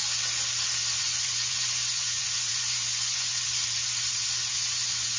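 Butter sizzling in a hot flat pan on the stove, an even, steady hiss, with a low steady hum underneath.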